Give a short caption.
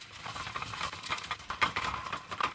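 Handling noise of a cardboard-flanged filament spool against a plastic spool holder.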